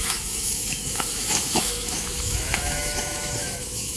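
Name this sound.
sheep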